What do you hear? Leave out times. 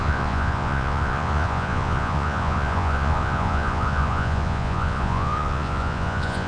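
Emergency-vehicle siren sounding a fast yelp.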